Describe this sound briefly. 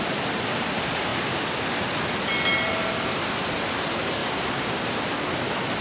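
Manojlovac waterfalls on the Krka river.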